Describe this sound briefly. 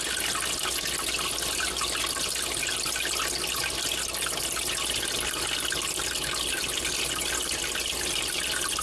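Aquarium water running steadily, splashing and bubbling at the surface from the tank's filter or aerator. It makes a continuous trickle with a fine crackle of tiny splashes.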